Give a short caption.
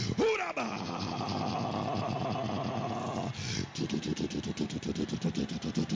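A man's voice through a microphone and PA uttering fast repeated syllables and a rapid rolling trill rather than plain words.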